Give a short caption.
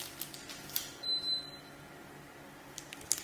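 Rustling and clicking of a hand handling an air-conditioner remote control.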